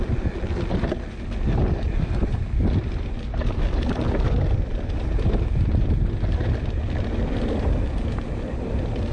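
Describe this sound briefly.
Pivot Switchblade full-suspension mountain bike ridden fast down a dirt trail: tyres rolling over dirt and leaves, with many short knocks and rattles from the bike over bumps, and wind buffeting the microphone.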